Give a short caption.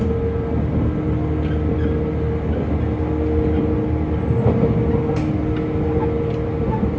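JR 485-series electric multiple unit running at a steady speed: a constant hum from its DC traction motors and gearing over the rumble of the wheels, with scattered light clicks from the rails.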